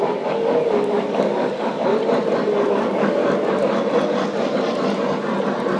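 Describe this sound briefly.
Model steam locomotive and its boxcars running past on the layout's metal track: a steady rumbling clatter of wheels on rails with the running hum of the train.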